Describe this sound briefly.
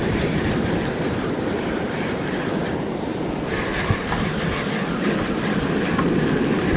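Wind buffeting the microphone and sea surf washing over a rock shelf, with a spinning reel being cranked steadily as a fish is wound in.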